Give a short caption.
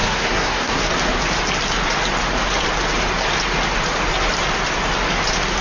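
Steady rain falling, with many sharp drop ticks scattered through it.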